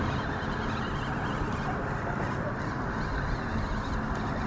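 Steady rushing outdoor noise of wind and passing traffic, with a faint low hum that comes in about two seconds in.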